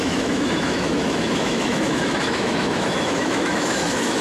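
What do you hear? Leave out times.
Freight cars (covered hoppers and boxcars) rolling past at close range: a steady clatter of steel wheels over the rail joints.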